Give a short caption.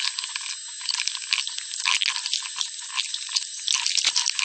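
Crackly scraping and rustling of a kitchen knife and paper towel working a raw fish fillet on a plastic cutting board.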